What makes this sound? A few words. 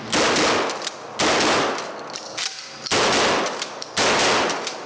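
shotgun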